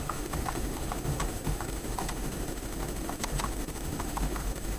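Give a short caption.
Typing on a computer keyboard: short, irregular runs of key clicks as an IP address is keyed in.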